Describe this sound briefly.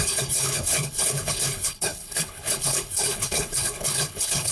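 Metal balloon whisk beating fast against a stainless steel saucepan, a rapid clatter of wire on steel as flour is whisked into a paste for a white sauce.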